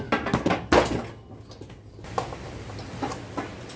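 Clanks and knocks of rusty steel bicycle parts being handled while the rear wheel and sprockets are taken apart: a quick cluster in the first second, the loudest just before the one-second mark, then a few lighter knocks.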